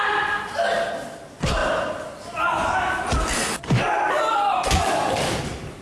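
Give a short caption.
Thuds of punches and kicks landing in a fist fight, about six blows spread through the clip, with men's grunts and shouts between them. The hits echo in a large bare room.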